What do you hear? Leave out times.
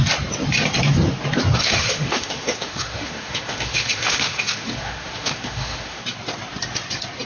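Hands working wire leads and a rotary selector switch on a metal chassis.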